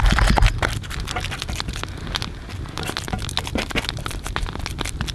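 Wood campfire crackling with a dense run of small sharp snaps and pops, busiest and loudest in the first second, then sparser.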